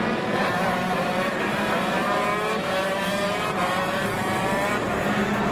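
Several go-kart engines running on a circuit, their pitch rising and falling as the karts accelerate and ease off.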